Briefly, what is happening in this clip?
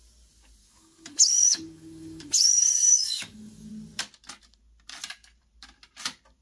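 Mechanical clicks and clunks of a Proton AD-200 cassette deck's piano-key transport buttons being pressed and the tape mechanism engaging, a dozen or so sharp clicks in all.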